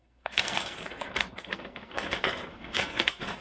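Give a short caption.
Large printed paper instruction sheet rustling and crackling as it is handled and folded.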